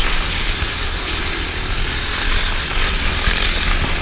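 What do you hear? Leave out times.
Suzuki DRZ 400 trail bike's single-cylinder four-stroke engine running while riding up a stony off-road track, heard through heavy wind buffeting on a helmet-mounted camera.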